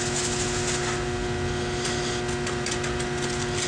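Glue being squeezed from a plastic squeeze bottle onto foam board in faint, short hisses, over a steady electrical mains hum.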